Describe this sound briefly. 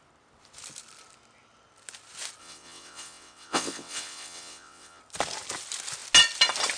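Forest ambience with a bird's short chirps repeating steadily and high insect-like tones.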